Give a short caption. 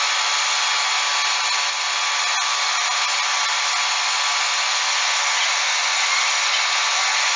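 Metal lathe running at speed, a rectangular block in a four-jaw chuck spinning while the turning tool cuts its round boss.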